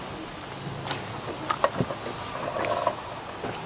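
Scattered metal clicks and knocks as a lever tool is fitted onto a seized engine's crank pulley, with a faint steady hum underneath and a short buzzy tone about three seconds in.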